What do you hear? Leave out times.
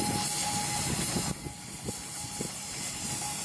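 Cable-hauled steam-ploughing cultivator clattering and rattling as a steel rope drags it over the soil.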